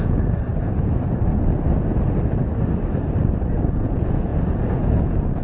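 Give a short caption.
Steady rush of airflow buffeting an action camera's microphone as a tandem paraglider flies.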